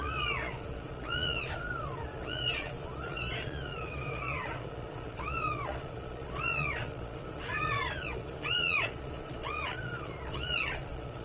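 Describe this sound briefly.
Newborn kittens mewing over and over.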